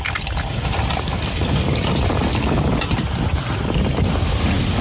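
Hot water poured from a metal pot into a metal pour-over coffee dripper, trickling through the grounds into the cup. There is a sharp click just after the start and another about three seconds in.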